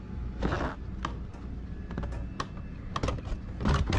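Hard-plastic scale RC truck body and its clip-on body mounts being handled: scattered sharp plastic clicks, a brief rustle about half a second in, and a quicker run of clicks near the end.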